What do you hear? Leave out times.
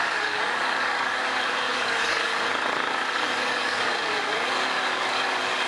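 Wood lathe spinning a long wooden sofa leg while a hand-held turning tool cuts into it: a steady rasping scrape of wood being shaved over the motor's hum.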